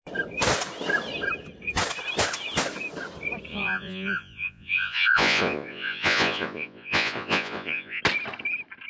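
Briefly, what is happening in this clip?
Repeated shotgun shots, more than a dozen sharp reports in quick strings, fired at flying waterfowl. Under them a flock of waterfowl calls steadily.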